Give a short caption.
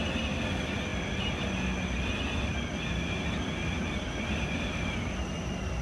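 Tour bus driving at steady speed, its engine and tyre noise heard from inside the cabin as a constant low rumble. A high, slightly wavering whine runs over the drone.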